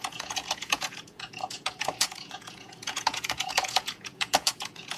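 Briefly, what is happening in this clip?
Typing on a computer keyboard: runs of rapid key clicks broken by short pauses.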